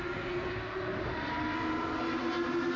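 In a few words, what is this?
race car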